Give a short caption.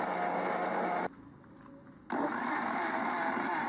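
Preethi Zodiac mixer grinder blending dragon fruit with milk and sugar, running with a steady whine.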